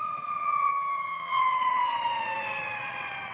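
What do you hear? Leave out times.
Ambulance and police escort sirens wailing together, their slow rising-and-falling sweeps overlapping out of step.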